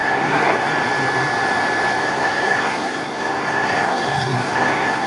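Gaabor GHD N700A hair dryer running steadily, a constant rush of blown air with a steady high whine on top.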